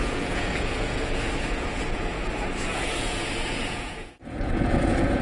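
Steady noise inside a Kintetsu limited express car standing at an underground platform before departure. About four seconds in it cuts off abruptly and is replaced by similar steady station-platform noise.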